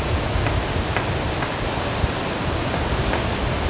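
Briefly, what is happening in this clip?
Ocean surf breaking and washing on a beach, a steady rushing noise.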